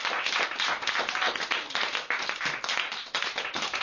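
Audience applauding, many hands clapping at once in a dense, continuous spatter.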